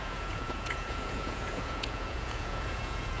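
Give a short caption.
Steady low wind rumble and hiss on the microphone.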